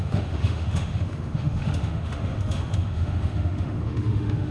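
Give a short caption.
Train running by.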